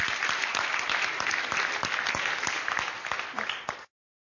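Audience applauding: many hands clapping densely, tapering a little, then cut off suddenly about three and a half seconds in.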